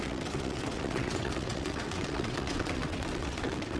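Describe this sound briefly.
Applause from a group of people, a steady dense clapping with a few sharper, louder claps standing out now and then.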